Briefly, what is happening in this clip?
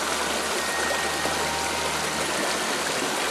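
A fast-flowing river rushing steadily over rocks.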